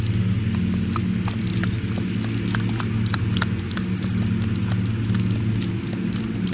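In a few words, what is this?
dog drinking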